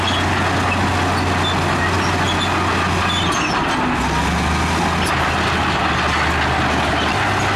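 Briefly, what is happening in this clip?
Diesel engines of heavy earthmoving machinery working.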